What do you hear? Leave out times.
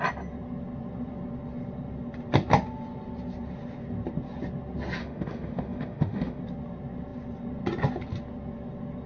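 Steady low hum of a running room appliance.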